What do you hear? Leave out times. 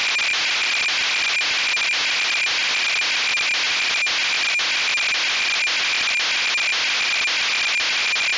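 Radio receiver hiss carrying a single steady beat tone: the continuous carrier of the COSMOS 2499 satellite downlink near 435.566 MHz, kept at one pitch as the tuning follows its Doppler drift. Faint irregular ticks sit in the hiss now and then.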